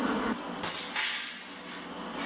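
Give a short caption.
MIG welding on thin steel sheet.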